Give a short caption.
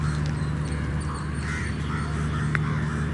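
Crows cawing on and off over a steady low hum.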